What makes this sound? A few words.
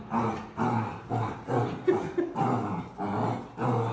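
dog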